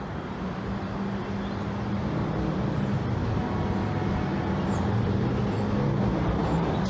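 Diesel engine of a distant Amtrak Siemens Charger locomotive droning steadily and slowly growing louder as the train pulls out of the station. A short hiss comes near the end.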